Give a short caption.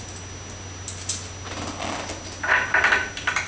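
Hand screwdriver turning a wood screw and washer through a wooden heel rest into a spinning wheel's base: faint, irregular small clicks and ticks.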